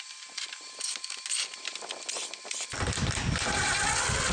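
Power drill with a screwdriver bit backing screws out of a solar panel's metal mounting bracket. Light clicks and scrapes of the bit on the screw heads come first; from about three seconds in the drill motor runs, with sharp clicks over it.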